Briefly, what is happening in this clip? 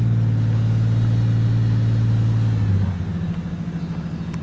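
Lifted Toyota 4Runner's engine pulling under load at low speed as the truck crawls over large barrel obstacles.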